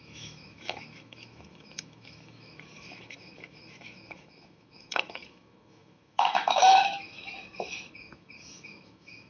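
Thibbatu (turkey berries) being plucked off their woody stems by hand in a plastic basin: scattered soft snaps and rustles, with a louder rustling crackle about six and a half seconds in.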